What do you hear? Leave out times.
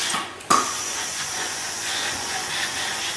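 Calor steam-generator iron hissing steam as it glides along a cotton sleeve.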